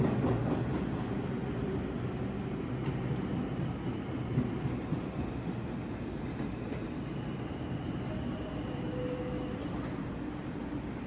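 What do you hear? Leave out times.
New York City subway train running through the station with a loud, steady rumble.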